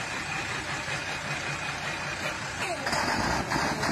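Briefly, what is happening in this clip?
Heavy truck engine labouring as the truck crawls through deep mud.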